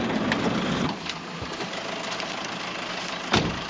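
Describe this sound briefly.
A vehicle's engine rumbling as people climb out through its open door.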